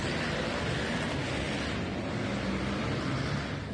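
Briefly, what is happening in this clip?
Several four-wheeler (ATV) engines running hard and revving as they race around a dirt track, the sound filling a large indoor arena.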